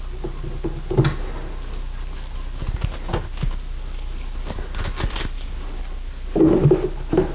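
PVC pipes and tee fittings being handled and pushed together: scattered light plastic clicks and taps, with louder rubbing and knocking about six and a half seconds in and again near the end.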